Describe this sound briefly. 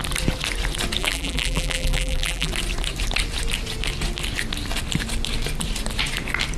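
Two cats licking at each other's mouths: a fast, uneven run of wet clicking tongue and mouth sounds.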